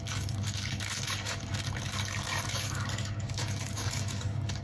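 Clear plastic wrapping crinkling and rustling in the hands as a replacement iPod battery is handled and unwrapped: a run of small, irregular crackles.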